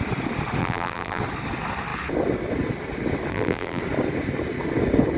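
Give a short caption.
Wind buffeting the microphone while riding along a road on a moving two-wheeler: a dense, gusting rush with the low rumble of the ride beneath it.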